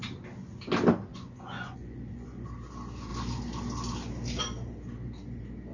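Tableware clinking: a few sharp clinks of utensils against dishes, the loudest about half a second in and another about four seconds in.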